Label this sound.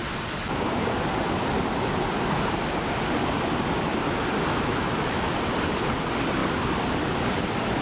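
rushing water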